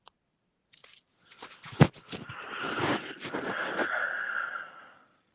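Close rustling and crunching, with a sharp knock about two seconds in, followed by a steadier rustle that fades out about five and a half seconds in.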